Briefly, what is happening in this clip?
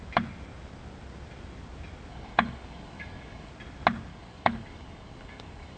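A cricket bat tapped on a hard court surface as the batsman takes guard: four sharp wooden knocks, unevenly spaced.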